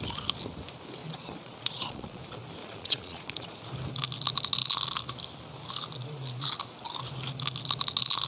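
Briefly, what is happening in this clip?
Someone biting and chewing krupuk, crisp Indonesian crackers, with a dry crunch on each bite. The crunching starts sparse.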